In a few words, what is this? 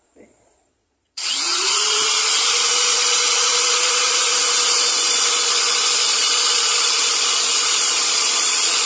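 angle grinder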